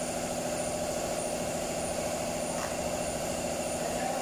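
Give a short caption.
Steady mechanical hum of a machine running in the workshop, with faint taps and scrapes of a body-filler spreader being worked against a mixing board and the panel.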